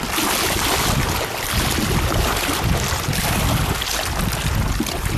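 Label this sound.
waves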